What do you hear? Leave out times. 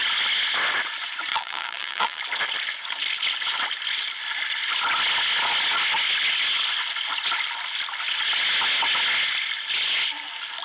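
Waves rushing and splashing against a sea kayak's hull and deck as it paddles through choppy sea. It is a loud, continuous wash of water close to the microphone, broken by irregular slaps and surges.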